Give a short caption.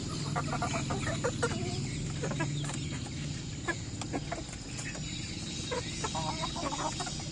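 Young chickens clucking in a coop, with scattered short calls and a few sharp taps.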